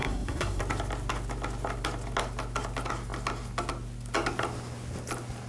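Screwdriver driving a screw into a trimmer's recoil starter housing: a run of light, irregular clicks and ticks. A faint low hum underneath drops away about two-thirds of the way in.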